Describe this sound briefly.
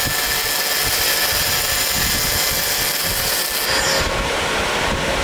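Handheld laser welder in seam-cleaning mode pre-cleaning a steel T-joint, burning the surface layer off the joint line.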